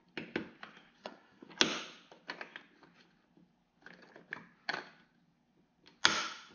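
Plastic clicks and taps from a motorcycle turn-signal lens cap being turned and pushed back into its housing. Two louder sharp snaps come about one and a half seconds in and about six seconds in.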